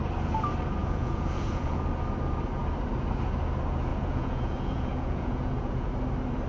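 Steady rumble of a freight train of covered hopper cars rolling past a level crossing, heard from inside a car stopped at the crossing.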